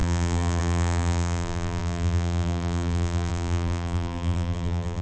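Engines of vintage tractors running steadily as the tractors drive past one after another, a continuous low engine note.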